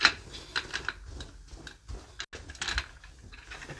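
Scattered light clicks, knocks and rustles from a dress form and garments being handled and moved. The sound cuts out briefly about halfway through.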